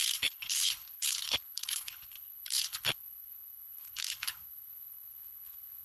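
Hand ratchet clicking in six short runs of back-strokes as a cover bolt is tightened down, stopping a little past halfway.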